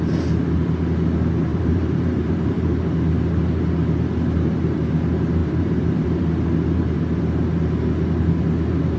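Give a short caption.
Steady low hum and rumble of room background noise, with no speech.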